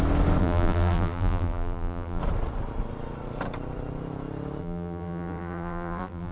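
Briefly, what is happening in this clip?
Honda CBR125R's single-cylinder four-stroke engine, heard on board while riding: it climbs in pitch and drops back several times.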